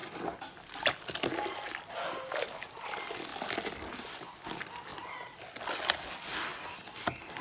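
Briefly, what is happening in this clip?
A foamy, soap-soaked sponge squeezed and wrung by rubber-gloved hands in a basin of suds: irregular wet squelching, with crackling foam and water splashing back into the basin.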